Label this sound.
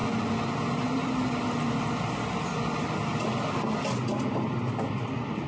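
plywood panel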